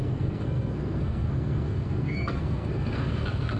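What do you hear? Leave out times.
A motor vehicle engine running steadily with road noise, its low hum holding throughout.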